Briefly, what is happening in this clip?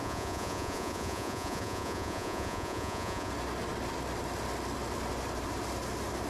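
Stone slinger truck running steadily, its conveyor throwing a continuous stream of 3/4-inch crushed stone that lands on the gravel pile.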